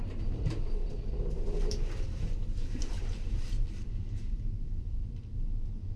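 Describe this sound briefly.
Ride inside a Leitner eight-seat gondola cabin: a steady low rumble as the cabin runs along the haul rope, with a series of clicks and knocks as the grip passes over the tower's sheave rollers.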